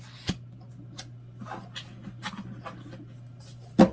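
Paper postcards and a hardcover photobook being handled on a wooden table: a sharp tap about half a second in, soft taps and rustles, then a louder knock near the end as the book is lifted. A faint steady low hum runs underneath.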